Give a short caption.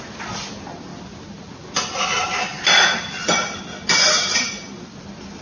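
Metal serving utensils scraping and clinking against a plate and a stainless steel baking pan as a slice of pastichio is lifted out and pushed onto the plate: a series of short scrapes and clinks.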